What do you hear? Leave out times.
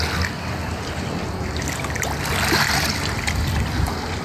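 Gentle wavelets lapping and trickling on a pebble shore.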